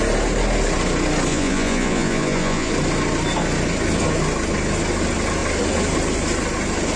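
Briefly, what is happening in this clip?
Forklift reversing beeper giving evenly spaced high beeps over the forklift's running engine.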